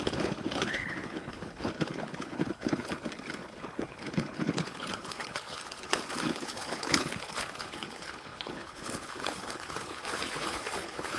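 Footsteps crunching on gravel, an irregular run of small crunches and clicks, with a short bird chirp about half a second in.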